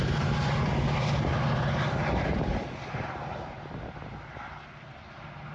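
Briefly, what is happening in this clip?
Metra diesel locomotive pushing a train of bi-level commuter coaches out under power. Its engine is loud and steady as it passes close.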